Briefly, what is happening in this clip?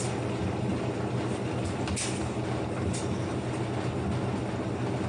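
Front-loading washing machine running its drum-cleaning cycle, the drum turning in reverse through soapy water: a steady motor hum with water sloshing and frequent irregular sharp clicks.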